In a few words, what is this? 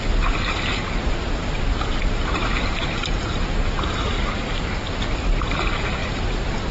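kayak paddle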